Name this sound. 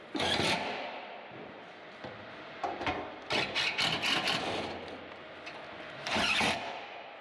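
impact driver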